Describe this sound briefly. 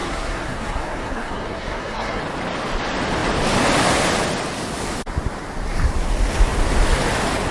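Atlantic Ocean waves washing onto the shore.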